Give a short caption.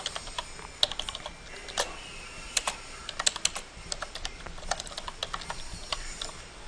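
Computer keyboard typing.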